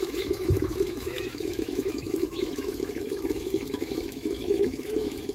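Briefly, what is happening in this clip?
Steady running water.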